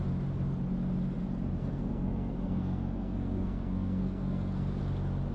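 Outboard motor of a Highfield Sport 390 inflatable boat running steadily at cruising speed, a constant low engine hum with water noise from the hull.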